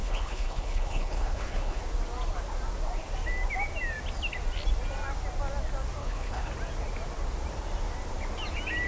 Klil, Israel - village spring sunset
the pretty village is all green in the spring blossom. sunset from uphill. far away people, all sort of birds, and surprised hikers pass by.